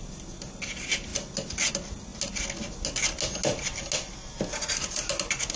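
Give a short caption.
A kitten pawing and scratching at a wooden cabinet top and the wooden holder beside it: irregular clicks and scrapes of claws on wood.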